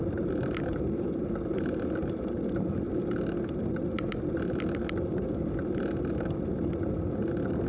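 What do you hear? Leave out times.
Bicycle riding uphill at low speed on asphalt: a steady rumble of tyres and air on the bike-mounted camera's microphone, with scattered sharp clicks and rattles.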